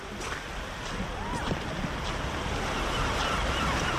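Seaside ambience of waves washing on the shore with wind, growing steadily louder.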